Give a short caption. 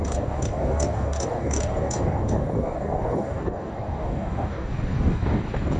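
Wind buffeting the microphone high on top of a grain bin, with a steady low machine hum underneath.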